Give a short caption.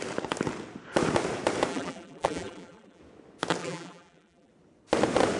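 A 50-shot, 24 mm fan-shaped consumer firework cake firing in volleys of rapid shots and crackling breaks.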